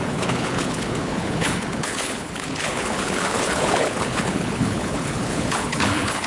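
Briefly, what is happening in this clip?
Water splashing repeatedly in a fish tank as a plastic crate of live red sea bream is tipped in and the fish are released, over a steady rushing hiss of aerated, running water.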